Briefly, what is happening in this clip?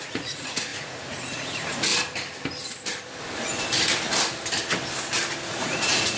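IQ-HSL "High Speed" petri dish filling machine's bulk loader running: irregular clicks and clacks of plastic petri dishes and metal mechanism over a steady machine hum.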